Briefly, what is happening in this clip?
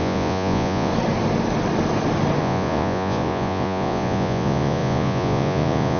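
Car engine and tyre noise heard from inside the cabin.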